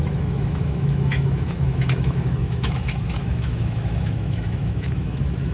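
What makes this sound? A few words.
cabin chime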